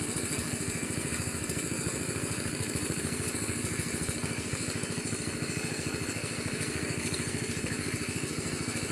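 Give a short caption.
A small engine running steadily with an even pulsing drone.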